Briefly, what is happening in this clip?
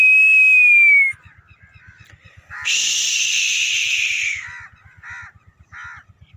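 Crows cawing repeatedly in short harsh calls, with three much louder, drawn-out calls.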